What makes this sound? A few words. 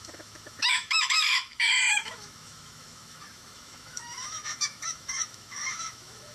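rooster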